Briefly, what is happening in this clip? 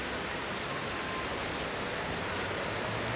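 Steady rushing hiss of a large fountain's falling water spray.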